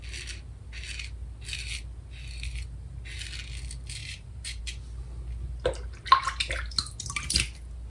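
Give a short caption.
Ever Ready 1914 safety razor scraping through lather and the little stubble left on a third pass.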